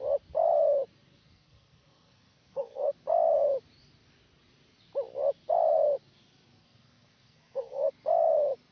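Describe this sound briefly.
Spotted dove cooing.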